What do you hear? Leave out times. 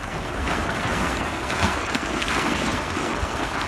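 Small sea waves washing and splashing against the rocks of a harbour seawall, a steady hiss of water.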